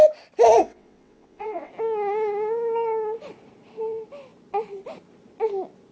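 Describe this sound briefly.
Infant crying.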